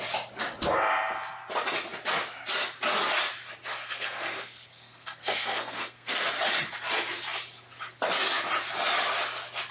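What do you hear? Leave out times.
Irregular scratchy rustling and scraping in short bursts.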